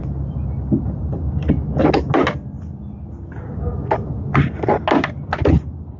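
Flush-mount hood latches on a sports car's hood being pressed and released, one side after the other: two clusters of sharp clicks and clacks, the first about one and a half seconds in and the second from about four seconds in.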